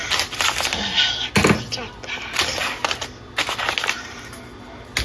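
Grocery packages being handled and set down on a hard surface: an irregular string of light knocks and clicks, the loudest about one and a half seconds in.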